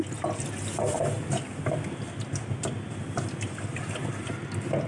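Milk poured from a glass into a metal kadhai of cooked butter-and-flour roux, with a brief splashing hiss at the start. A wooden spatula then stirs and scrapes the lumpy mixture against the pan in short strokes, as the béchamel is being made.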